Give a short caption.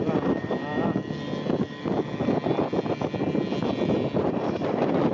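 Yamaha snowmobile engine running steadily as it tows an inflatable banana boat over snow, heard from the boat over a steady rushing noise.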